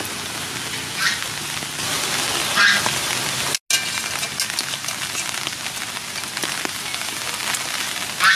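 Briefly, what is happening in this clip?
Ducks quacking now and then over a steady hiss, with small clicks and taps from kitchen utensils.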